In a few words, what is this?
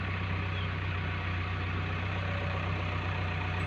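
diesel engine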